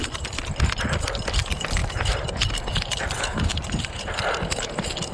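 Footsteps on a concrete sidewalk heard through a chest-mounted action camera: a run of irregular thumps and knocks from the footfalls and the jostling mount.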